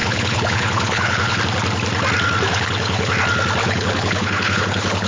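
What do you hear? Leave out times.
The small diesel engine of a 24-foot narrowboat running steadily while the boat is under way, with water churning at the stern from the propeller.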